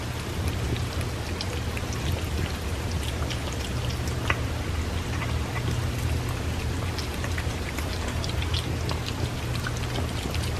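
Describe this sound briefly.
Several cats eating moist raw food from paper plates: soft, wet chewing, lapping and smacking clicks, over a steady low hum.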